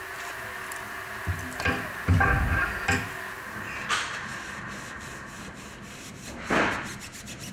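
A cloth rubbing along a steel centrifugal-pump shaft clamped in a bench vise, wiping it clean. There are a few sharp knocks and clinks of handling about two to three seconds in, which are louder than the rubbing, and one short louder rub near the end.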